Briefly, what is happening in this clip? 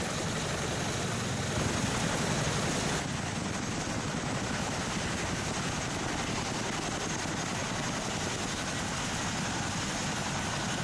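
Boeing CH-47 Chinook tandem-rotor helicopter running close by: loud, steady rotor and turbine noise.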